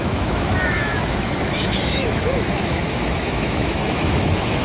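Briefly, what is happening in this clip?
Mountain stream rushing over rocks, a steady noise of flowing water.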